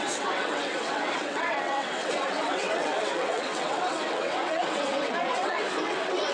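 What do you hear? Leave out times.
Indistinct chatter of several people talking at once, voices overlapping at a steady level with no single clear speaker.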